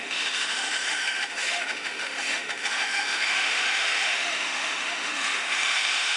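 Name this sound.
band saw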